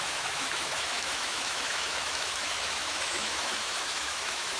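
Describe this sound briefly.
River water flowing steadily under and around a flood-control gate bridge, a continuous rushing sound that grows a little louder mid-way, with a few faint clicks.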